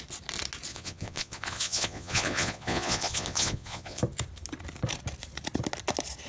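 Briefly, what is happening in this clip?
Foil Pokémon booster-pack wrapper being torn open and crinkled as the cards are worked out of it.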